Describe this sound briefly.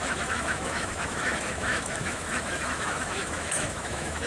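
A large flock of about 4,200 domestic laying ducks quacking continuously in a dense, overlapping chorus as they crowd off a ramp into a field.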